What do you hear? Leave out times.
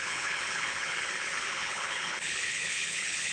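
Angle grinder with a cut-off disc cutting through a steel pole, a loud, steady grinding hiss.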